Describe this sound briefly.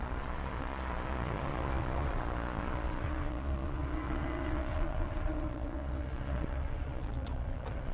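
Riding noise from an EUY F6 electric bike on city pavement: a steady low wind-and-road rumble with a faint hum that drifts slightly in pitch.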